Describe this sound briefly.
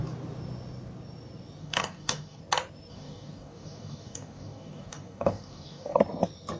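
Light, sharp clicks and taps in small clusters as a soldering iron works over the joints of a TV circuit board being resoldered.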